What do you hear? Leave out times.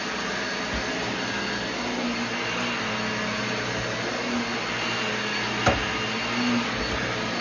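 Vacuum cleaner running steadily while it is pushed over carpet, with a wavering hum and a few short knocks.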